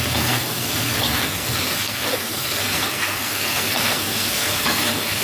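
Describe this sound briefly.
Winged beans stir-frying in a steel wok: a steady sizzle, with the metal spatula scraping and clicking against the wok now and then as the beans are turned.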